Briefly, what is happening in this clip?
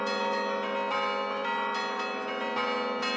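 Five-bell church peal in A-flat, Giorgio Pruneri bells of 1907, played as allegrezze.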